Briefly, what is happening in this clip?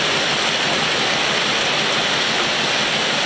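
Steady rushing, hissing noise of crushed-stone ballast pouring from a slow-moving ballast hopper wagon and scraping along the track bed, with the train rolling.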